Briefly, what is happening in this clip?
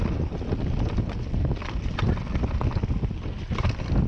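Wind buffeting the microphone during a fast mountain-bike descent, over tyres rolling on a dirt trail. Many short knocks and rattles run through it as the bike goes over bumps.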